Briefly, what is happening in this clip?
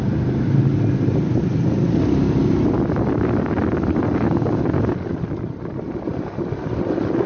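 Motorcycle engine running while riding through traffic, with road and wind rush.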